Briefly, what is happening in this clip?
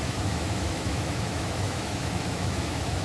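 River current rushing steadily, an even noise with no breaks.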